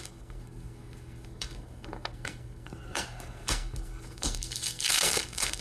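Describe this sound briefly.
Foil wrappers of Panini Select basketball card packs crinkling as they are handled and opened, with the cards rustling in the hands: a series of short crinkles and snaps.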